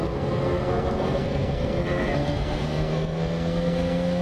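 Motorcycle engine running at road speed, its pitch climbing slowly as it accelerates, with wind noise over the microphone.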